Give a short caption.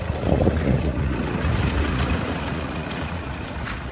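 A road vehicle driving past.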